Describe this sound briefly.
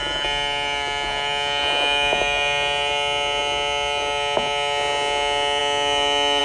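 Andis ProFoil 17150 cordless foil shaver running steadily: a continuous electric buzz, with a few brief clicks.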